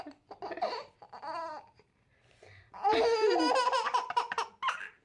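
Baby laughing: a few short laughs, then after a pause a louder, longer run of laughter about three seconds in.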